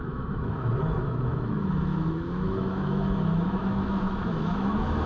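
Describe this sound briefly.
Jet ski engine running under throttle.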